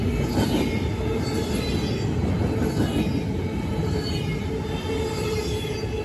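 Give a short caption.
Double-stack container train rolling past close by: a steady loud rumble of freight car wheels on the rail, with a faint high-pitched wheel squeal over it.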